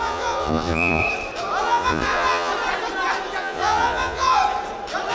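Voices shouting and calling across a large, echoing sports hall, with a short, steady referee's whistle blast about half a second in and a couple of dull thuds.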